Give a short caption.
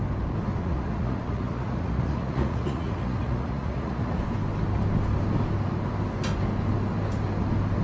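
JR Hokkaido 721 series electric train running, heard from inside the passenger car: a steady rumble and low hum.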